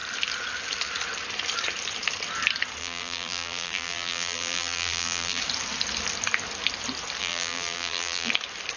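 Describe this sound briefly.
Boiled elephant foot yam sticks deep-frying in moderately hot oil in a kadai: a dense, steady sizzle full of small crackles.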